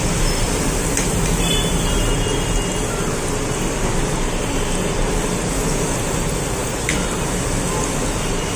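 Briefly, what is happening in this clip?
Gulab jamun dough balls deep-frying in hot oil on a low flame.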